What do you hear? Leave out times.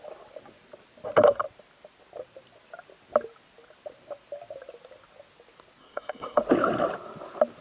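Underwater sound picked up by a camera mounted on a speargun: scattered small clicks and crackles.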